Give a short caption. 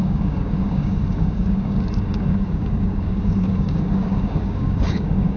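Boat's outboard motor running steadily at speed.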